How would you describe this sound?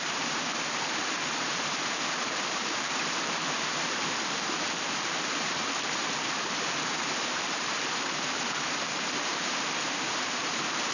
River WaterRushing
Normally this is a small creek in the forest - but this time after 4 Days of constant rain, the creek became a river - and ran wildly through the forest. This pack contains different recordings from further away and close up of the flowing creek. So could be useful for a nice soundmontage of getting closer to a waterstream or hearing iht from a distance.....
wild, river, stream, creek, bavaria, field-recording, forest, gurgle, morning, atmosphere, flow, nature, water, ambient